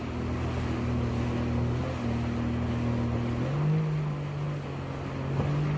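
Jet ski engine running at speed, its pitch stepping down and up a little as the throttle changes, over the rushing of water and spray.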